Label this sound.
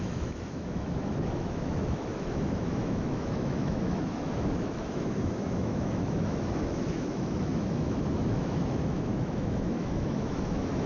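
river rapids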